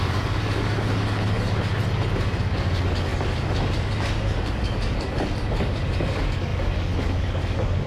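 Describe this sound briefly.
Escanaba & Lake Superior passenger train rolling past close by, its wheels clicking over the rail joints.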